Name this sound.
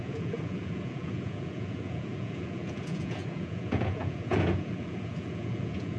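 range hood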